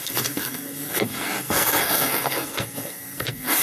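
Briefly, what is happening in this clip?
Plastic clicks and brief scraping from a Toyota Corolla's sun visor being handled: the vanity mirror cover slid open and shut and the visor swung about.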